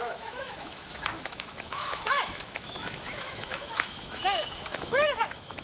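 Women shouting in short, high calls while running, with quick footsteps on pavement.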